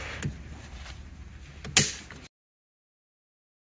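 Small plastic clicks from wiring connectors being plugged into the steering-column clock spring, with one sharp, loud click about two seconds in as a connector snaps home. The sound then cuts out abruptly.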